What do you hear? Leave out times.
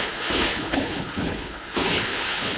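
Vacuum cleaner sucking leftover sand off the glass floor of an emptied aquarium through a metal wand. It makes a rushing hiss that swells and fades as the nozzle moves.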